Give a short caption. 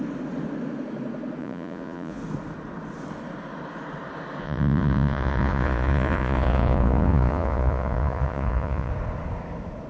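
A vehicle passing by.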